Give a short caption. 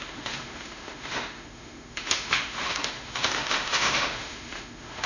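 Newspaper pages crinkling and rustling in irregular bursts as a kitten paws at them and burrows among them.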